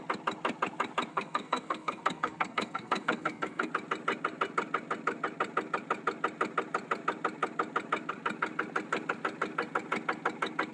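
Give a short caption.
Yanmar TF150 single-cylinder diesel engine running steadily at pumping speed with an even, regular exhaust beat, belt-driving a water pump.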